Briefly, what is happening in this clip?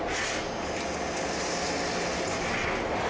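CNC machining centre milling aluminium with a 16 mm carbide end mill: a loud, steady pitched cutting tone with short gaps between passes.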